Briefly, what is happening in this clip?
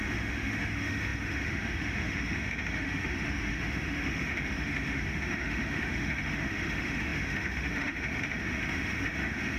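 Factory stock dirt-track race car's V8 engine running steadily, heard from on board the car with wind and chassis noise. There are no large revs up or down.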